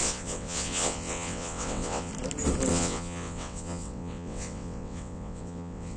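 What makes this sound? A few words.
plastic bag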